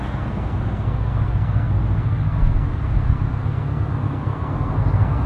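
Subaru WRX driving along a wet road toward the camera: a steady low engine rumble with tyre noise.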